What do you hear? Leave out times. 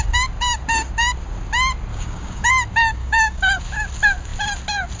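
Animal calls.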